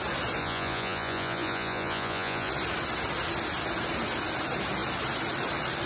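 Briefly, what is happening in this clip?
Steady, unchanging rushing hiss like running water, with no distinct events.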